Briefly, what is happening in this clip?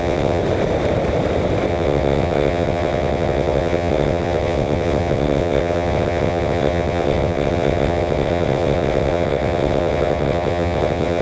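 Apollo Jet Star microlight trike's engine and pusher propeller running steadily in level cruise, heard from a wing-mounted camera in the rushing airflow.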